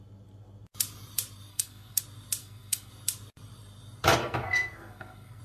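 Gas hob's spark igniter clicking about three times a second, then a louder knock as a pot of milk is set down on the burner.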